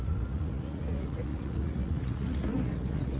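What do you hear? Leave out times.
Outdoor background noise.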